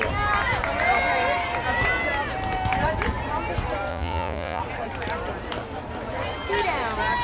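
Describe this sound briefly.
Spectators and players shouting and cheering, many voices overlapping without a break, over a steady low rumble.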